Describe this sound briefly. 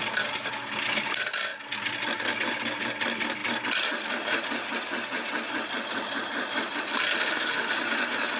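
Washmatic toy washing machine's small electric motor running and its drum turning with cookies inside, a steady whirr with a rattly hiss.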